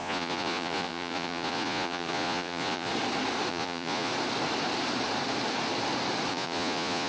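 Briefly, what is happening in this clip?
A small waterfall stream tumbling over rocks.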